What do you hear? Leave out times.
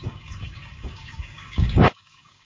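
Aquarium water trickling and splashing steadily, with several dull knocks.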